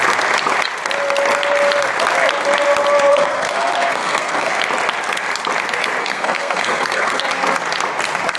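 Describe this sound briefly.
Audience applause.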